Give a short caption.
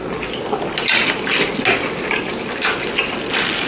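Wooden chopsticks and a metal spoon working through ramen noodles and broth in a large bowl.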